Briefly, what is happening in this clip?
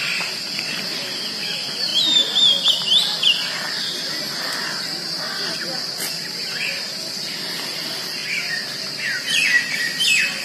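Birds chirping and calling in the trees, many short falling notes in clusters that come and go, over a steady high-pitched insect drone.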